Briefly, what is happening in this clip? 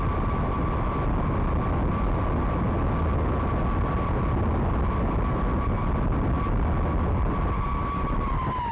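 Motors and propellers of a radio-controlled Canadair CL-415 model flying boat, heard close up from on board.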